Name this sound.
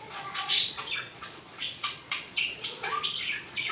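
budgie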